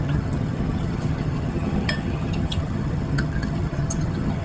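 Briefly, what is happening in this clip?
Close-miked chewing of blueberries and cherries spooned from a bowl of liquid, with scattered sharp wet clicks throughout.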